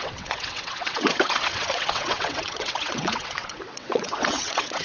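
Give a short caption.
A hooked trout splashing and thrashing at the surface of shallow creek water, many small irregular splashes over the running stream.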